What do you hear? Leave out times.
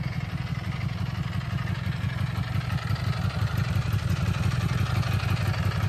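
2018 Ducati Panigale V4S's 1103cc Desmosedici Stradale V4 engine idling steadily through its stock exhaust.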